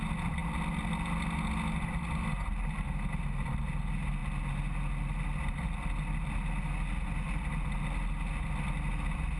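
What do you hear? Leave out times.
Harley-Davidson Road King motorcycle running steadily at cruising speed, its engine drone mixed with loud road and wind noise at the bike.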